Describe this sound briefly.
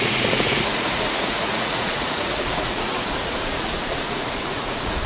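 Grain-handling machinery running while a truck is unloaded.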